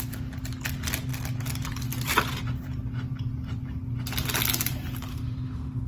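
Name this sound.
packaging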